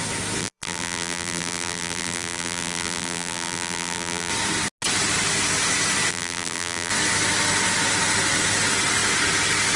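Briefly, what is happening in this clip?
MJ3371 log band saw running steadily and cutting through a wet hardwood log, a loud even hiss over a low motor hum, with water spraying on the cut.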